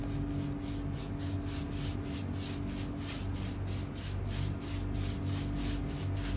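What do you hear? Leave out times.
Wide paintbrush scrubbing sand-finish (non-skid) paint onto a rough ground concrete step.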